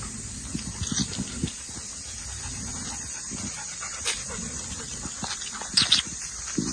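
Several dogs playing together, with a few brief, sharp dog noises about a second in and again, loudest, about six seconds in, amid scattered footsteps and scuffling. A steady high hiss runs underneath.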